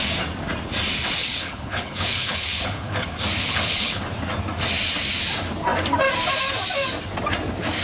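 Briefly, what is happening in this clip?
Small narrow-gauge steam locomotive setting off, with steam hissing from its open cylinder drain cocks.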